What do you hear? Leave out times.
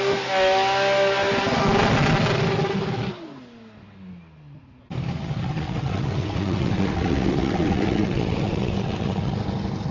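Car engines held at high revs during burnouts, with tyre-spinning noise.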